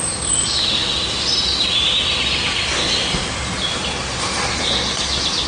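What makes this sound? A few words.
songbird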